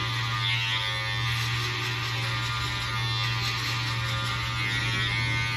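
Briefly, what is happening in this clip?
Cordless hair trimmer buzzing steadily as it cuts close against the hair at the side of the head, held upside down to mark the line of a high fade.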